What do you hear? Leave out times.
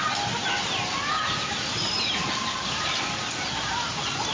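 Chickens clucking.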